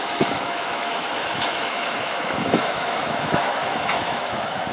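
A steady mechanical hum with a faint constant tone, and a few light knocks over it.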